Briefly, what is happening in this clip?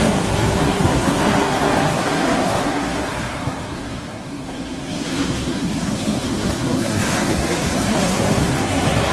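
Ocean surf breaking and washing up a sandy beach, swelling and fading with each wave, with wind rumbling on the microphone.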